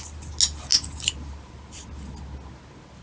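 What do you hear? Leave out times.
Scattered sharp little clicks and ticks from plastic tatting shuttles and a tatting hook being handled, some in quick pairs.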